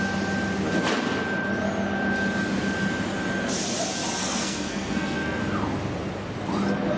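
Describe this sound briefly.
CNC plasma cutting machine running: a steady hum and whine under a hiss of air.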